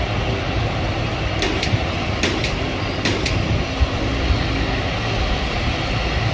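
Twin jet engines of a Cathay Pacific widebody airliner giving a steady low rumble as it rolls along the runway, with a few faint short high clicks about one and a half to three and a half seconds in.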